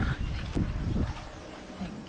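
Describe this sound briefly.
Wind buffeting the microphone, with a few light knocks.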